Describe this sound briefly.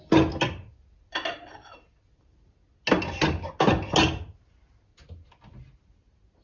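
Dishes, a steel pan, glass bowls and cutlery clinking and clattering as a dishwasher is unloaded and its contents are put away on shelves. The sound comes as a string of separate knocks and clinks with short pauses between them.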